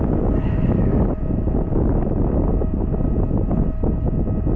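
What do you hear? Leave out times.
Wind buffeting the microphone in uneven gusts, with a thin, steady high-pitched hum underneath.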